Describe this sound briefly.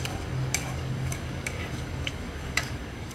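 A metal spoon stirring fried rice in a nonstick frying pan, with irregular clicks and taps of the spoon against the pan over a steady low hum.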